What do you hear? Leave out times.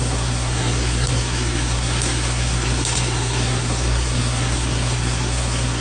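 Steady low electrical hum and hiss of the recording microphone.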